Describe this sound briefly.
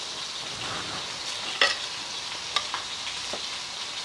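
Chorizo frying in hot oil in a cazuela, a steady sizzling hiss. Over it come several light, sharp taps of a knife against a glazed clay plate as roasted poblano chiles are peeled and seeded.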